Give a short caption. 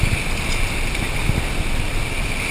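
Steady rumble and hiss of a sportfishing boat's engines and the water along the hull as the boat holds position during a marlin fight.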